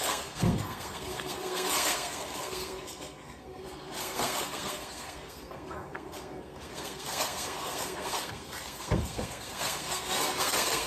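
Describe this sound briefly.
A person eating curried chicken with her fingers: chewing, lip smacks and finger-licking. Two sharp thumps come through.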